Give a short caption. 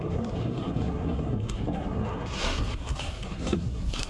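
Canoe paddle strokes splashing in the water, with wind buffeting the microphone.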